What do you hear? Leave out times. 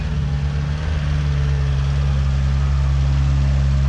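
Jeep Wrangler's engine running at low revs as it crawls up a dirt off-road trail, growing louder as it comes closer.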